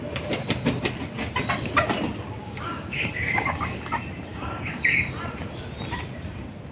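Domestic chickens clucking, with scattered short clicks and scuffs and a couple of brief calls about three and five seconds in.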